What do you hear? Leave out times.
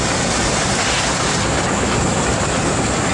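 Danish steam locomotive R 946 and its train on the move.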